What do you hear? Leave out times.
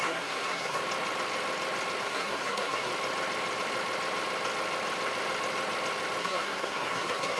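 Mahindra tractor's diesel engine running steadily at a constant speed, with a steady whine over the engine note.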